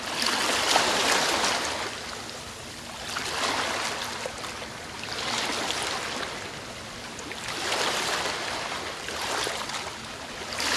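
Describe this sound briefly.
Sea waves washing onto a sandy beach.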